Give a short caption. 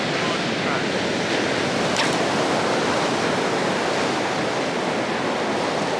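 Surf breaking and washing up a sand beach: a continuous rushing wash that swells and eases as the waves come in.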